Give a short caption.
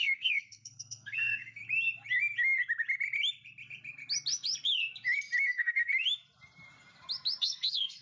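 White-rumped shama (murai batu) singing continuously: rapid trills and runs of high whistled notes in quick succession.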